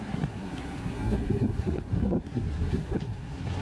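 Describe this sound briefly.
2005 Ford F-150 pickup driving slowly past, its engine running at low speed. Gusts of wind buffet the microphone throughout.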